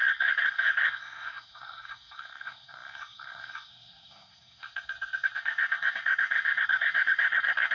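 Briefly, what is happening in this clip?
Frogs calling in a loud, rapid pulsing trill.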